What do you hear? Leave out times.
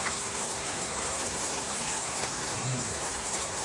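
Steady light rain falling, with scattered single drops ticking close by.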